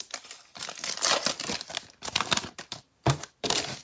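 Foil wrapper of a Donruss baseball card pack crinkling and tearing as it is opened and handled, in irregular rustling crackles.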